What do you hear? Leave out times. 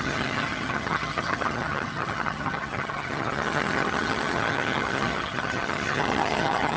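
Motorcycle underway, its engine running steadily.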